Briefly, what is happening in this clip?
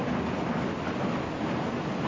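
Ear corn clattering along a corn elevator into a crib, with a tractor engine running.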